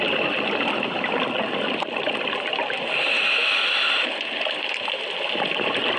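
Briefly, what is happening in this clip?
Underwater sound through a diver's camera housing: steady bubbling water noise from scuba breathing.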